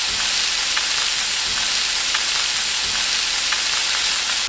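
Pork rolls (thin pork leg slices wrapped around glass noodles) sizzling as they fry over medium heat in a pan: a steady sizzle with scattered small pops. The sizzle cuts off suddenly near the end.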